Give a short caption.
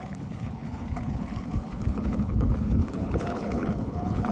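Electric unicycle rolling along a gravel trail: wind rumble on the microphone and tyre noise, with a faint motor whine that drifts slightly in pitch.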